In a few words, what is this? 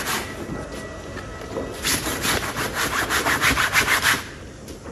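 scrubbing brush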